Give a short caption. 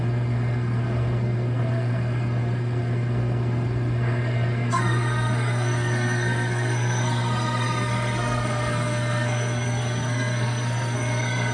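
Mori Seiki Duracenter 5 CNC vertical machining center running with a steady low hum.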